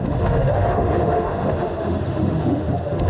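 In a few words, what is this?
scuba bubbles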